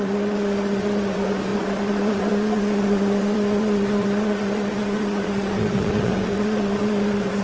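A steady hum with a low and a higher tone, over an even hiss that does not change.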